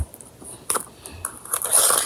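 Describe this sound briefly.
Scissors scooping and scraping kinetic sand out of its container: irregular soft crunches and scrapes, with a few sharper clicks.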